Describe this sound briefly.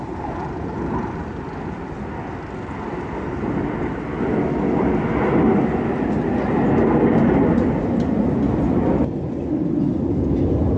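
The turbofan engines of a formation of T-50B jets passing as a distant, low rumble.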